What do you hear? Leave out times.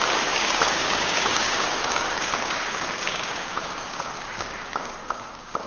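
Audience applauding.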